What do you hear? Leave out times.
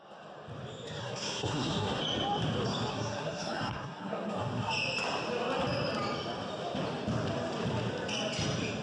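Echoing gymnasium sound: scattered thumps and knocks on a wooden sports floor, like a ball bouncing, over a hum of distant voices, with a couple of short squeaks.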